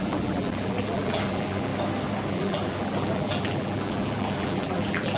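Rice-cracker discs deep-frying in a wok of hot oil: a steady sizzle and bubbling with scattered crackles. A steady low hum runs underneath.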